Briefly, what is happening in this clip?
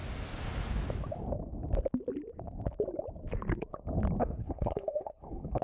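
Small waves washing in the shallows.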